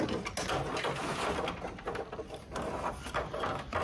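Hard plastic card-reader spacer and bracket handled, with cables being pulled through them: irregular rustling and light clicks of plastic knocking and rubbing.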